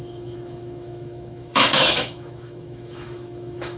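A metal utensil clanks twice, quickly, against a stainless steel mixing bowl a little under two seconds in, followed by a faint click near the end.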